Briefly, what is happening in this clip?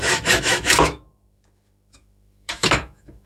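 Hand saw cutting across a small wooden block.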